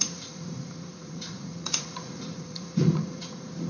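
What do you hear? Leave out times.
Computer keyboard keystrokes: scattered, irregular clicks.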